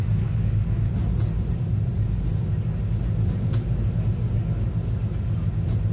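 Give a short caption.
Konstal 105NWr tram running, heard from inside the passenger car: a loud, steady low rumble from the wheels on the rails and the running gear, with a scattered series of sharp clicks.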